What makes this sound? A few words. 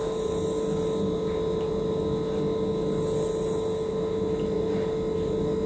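hum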